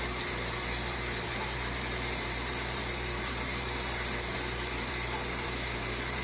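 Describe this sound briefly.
Aquarium filter and pump running steadily: an even hum with the wash of moving, bubbling water.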